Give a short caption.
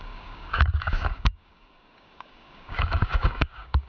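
A river running steadily over stones, with two short bursts of crunching and knocking footsteps on the pebbles.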